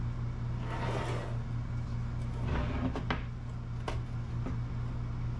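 A steady low hum, with scrapes and a few metal clunks as a rear suspension assembly (strut, knuckle and A-arm) is shifted and turned over on a steel workbench.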